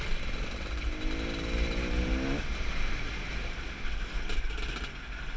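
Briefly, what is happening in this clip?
Dirt bike engine running on a rough track.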